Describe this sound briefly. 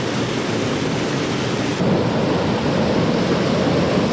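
Mountain creek rushing over rocks: a steady, even rush of water.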